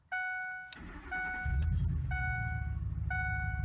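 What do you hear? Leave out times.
Keys jingling.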